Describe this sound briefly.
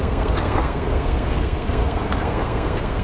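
Wind buffeting the microphone in a steady low rumble, over the wash of choppy sea water, with a few faint clicks.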